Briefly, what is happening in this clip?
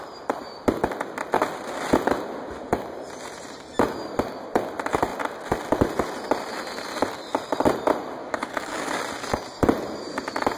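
Ground-launched fireworks going off in a rapid, irregular barrage of cracks and pops.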